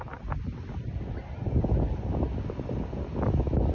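Low, irregular rumbling noise on the microphone with many small bumps, like wind or handling noise.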